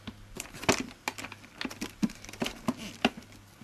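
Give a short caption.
Hard plastic parts of a Hoover Aquamaster vacuum body being handled and turned over on a towel, giving irregular light clicks and knocks with a few louder ones, over a faint steady low hum.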